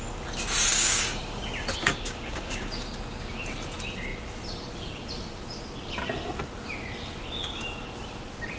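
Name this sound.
bird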